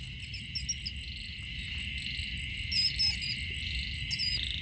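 Night chorus of crickets and other insects: a steady high trill, with short, higher chirps a few times.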